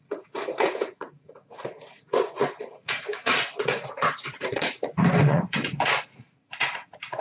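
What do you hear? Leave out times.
Silver foil wrapper on a hockey card tin being torn and crinkled by hand as the tin is unwrapped and the inner card box lifted out, with light knocks of the box. Irregular crackling.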